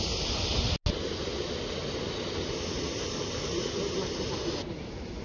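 Steady rushing hiss, broken by a short dropout about a second in, and turning duller for the last second or so.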